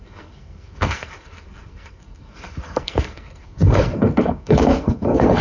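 Handling noises from unpacking a spray mop: a single soft thump about a second in, then from about four seconds in a busy run of knocks and rustles as its parts are picked up and moved.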